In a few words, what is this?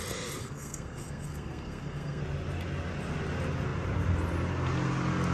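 motor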